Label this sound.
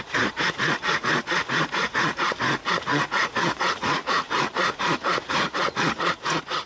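hand saw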